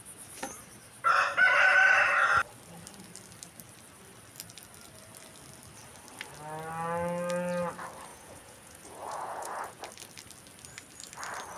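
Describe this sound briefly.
Sheep bleating.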